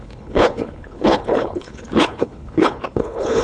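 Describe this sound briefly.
Close-miked eating ASMR: a person biting and chewing sauce-coated enoki mushrooms, with wet, crunchy bites and many small sticky mouth clicks in an irregular stream.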